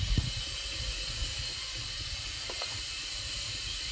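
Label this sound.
metal tools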